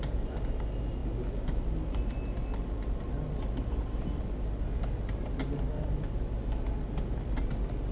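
Computer keyboard typing: irregular keystroke clicks, several half a second in short runs, over a steady low background hum.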